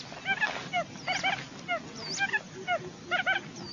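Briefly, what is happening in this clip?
Recorded buttonquail decoy call: many short, curving chirps in quick overlapping runs.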